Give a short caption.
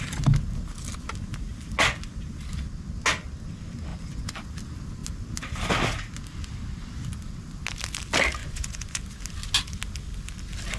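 Wood campfire crackling, with irregular sharp pops, a few of them much louder than the rest.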